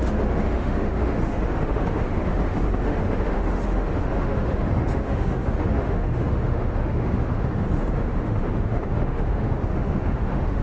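Cessna 310's twin piston engines running steadily, heard from inside the cockpit, during the landing rollout on the runway.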